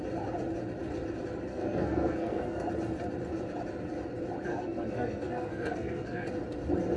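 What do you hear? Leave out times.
Steady drone of an airliner flight simulator's cockpit sound, simulated engine and airflow noise in flight. Several steady hum tones hold unbroken throughout.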